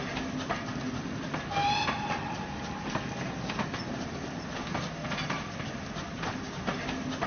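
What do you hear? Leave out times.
Passenger train running past on rails.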